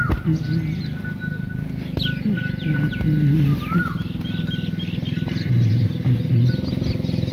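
Farmyard ambience: small birds chirping and whistling over a steady low hum, with a few short low animal calls.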